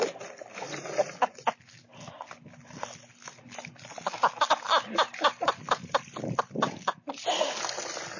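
German Shepherd biting and snapping at a garden hose's spray: a quick run of wet snaps and splashes, about five a second, through the middle part, over the splatter of the water.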